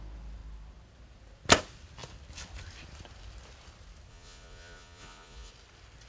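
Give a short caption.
Compound bow being shot.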